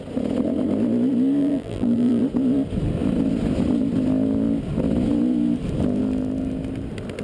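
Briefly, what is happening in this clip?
KTM 300 EXC two-stroke single-cylinder enduro engine revving up and down as the bike is ridden over rough ground, with clattering knocks from the bike over rocks.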